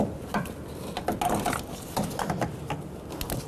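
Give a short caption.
Irregular light clicks and small rattles of needle-nose pliers working cable connector clips off a metal bracket, their tabs squeezed and the clips pulled free.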